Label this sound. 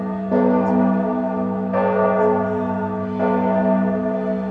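church bell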